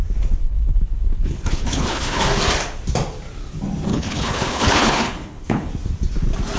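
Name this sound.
floor scraping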